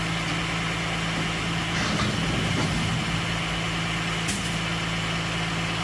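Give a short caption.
John Deere 3350 tractor's diesel engine idling steadily, just after a hard start.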